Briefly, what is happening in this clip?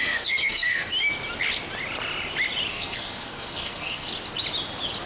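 Songbirds singing.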